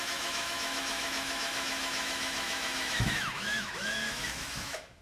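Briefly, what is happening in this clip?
Cordless drill with a 3.2 mm bit drilling through an aluminium rib and tube.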